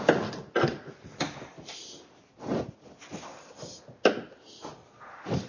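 Hand-tool work on a conveyor belt's metal alligator lacing and its cable: irregular sharp clicks and knocks of metal on metal, with short scraping between them.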